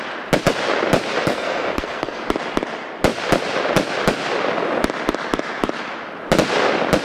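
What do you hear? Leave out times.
Weco 7380 Mortal, an 80-shot compound firework cake, firing.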